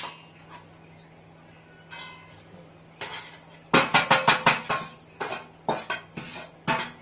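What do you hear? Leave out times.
Hard clicks and clinks of ngán clam shells being knocked and cracked open. A few scattered knocks come first.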